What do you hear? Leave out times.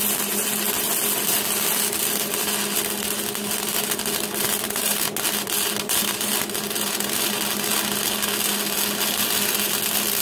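Flux-core MIG welding with a Hobart Handler 120 welder.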